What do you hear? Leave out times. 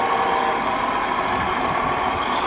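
Truck engine running steadily, with a thin whine that drifts slightly in pitch.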